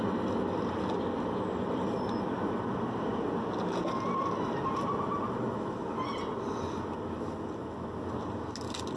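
Steady low rumble of vehicle noise heard from inside a truck cab with the window open. About eight and a half seconds in comes a short run of crackling clicks as food is handled at the mouth.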